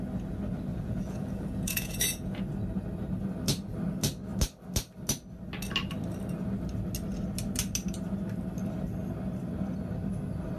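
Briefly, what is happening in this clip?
Hand hammer blows on red-hot steel at the anvil.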